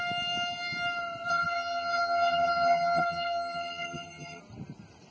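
WAG-9 electric locomotive's air horn sounding one long, steady single-pitched blast that cuts off about three and a half seconds in, a warning to the gangmen working on the track to clear the line.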